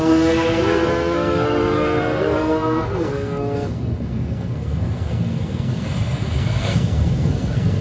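Race motorcycle's engine accelerating away down the course through the gears, its pitch climbing and then dropping at each of about three upshifts, and dying away about four seconds in. A steady low rumble of background noise remains after it.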